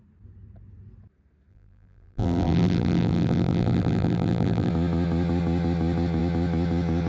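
Motorcycle engine held at high revs, starting suddenly about two seconds in and running loud and steady with a rapid, regular wavering in its pitch.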